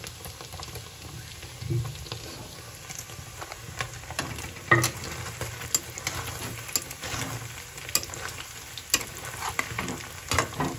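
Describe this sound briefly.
Paneer cubes sizzling steadily as they shallow-fry in oil in a kadai.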